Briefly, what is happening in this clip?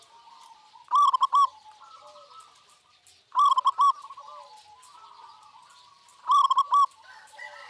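Zebra dove (perkutut) singing.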